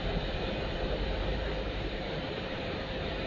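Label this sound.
rail vehicle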